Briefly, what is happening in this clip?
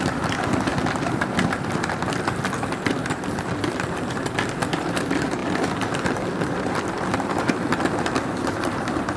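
Model train's wagons rolling past close by.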